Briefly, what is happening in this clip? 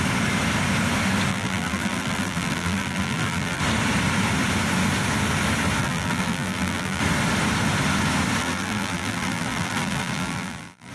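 Large diesel farm machinery running steadily under load, with a faint steady whine above the engine noise.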